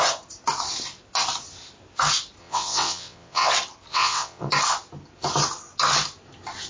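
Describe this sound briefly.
Steel spoon stirring a coarse, oily spice mix in a stainless steel bowl.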